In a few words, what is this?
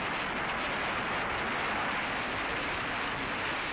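wind noise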